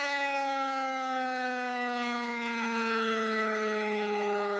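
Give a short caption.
Civil defense warning siren winding down.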